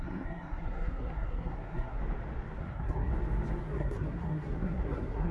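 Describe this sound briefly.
Keisei AE100 electric train running, heard inside the passenger car: a steady rumble of wheels on rail with scattered faint clicks.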